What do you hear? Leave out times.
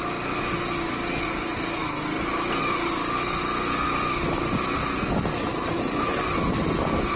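Small motorcycle engine running at a steady, low speed while riding a rough, muddy gravel road, its pitch wavering slightly as the throttle shifts.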